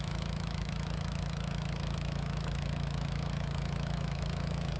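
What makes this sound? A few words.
snow blower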